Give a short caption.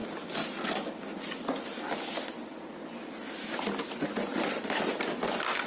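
Unboxing handling noise: a cardboard microphone box being slid out of its sleeve and opened, and the plastic-wrapped microphone inside handled, in irregular rustles, scrapes and clicks.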